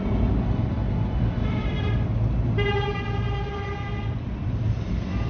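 Vehicle horn honking three times, the middle honk the longest at about a second and a half, over the steady low rumble of a truck engine.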